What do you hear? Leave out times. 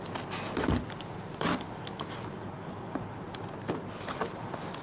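Cardboard shipping box being handled and opened by hand: scattered knocks, taps and scrapes of card.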